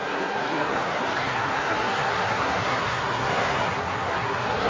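A car engine running steadily under a dense, even noise, cutting in suddenly at the start.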